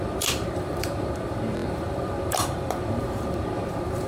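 Fingertips pressing a lump of stiff, crumbly fluffy slime, hardened by the store-bought solution, against a wooden tabletop. It gives a few short, sharp pops and clicks, the loudest about half a second in and another about two and a half seconds in.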